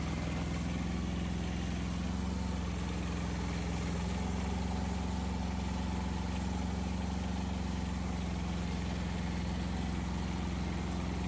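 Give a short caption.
Kubota compact tractor's diesel engine running steadily, heard up close from the operator's seat.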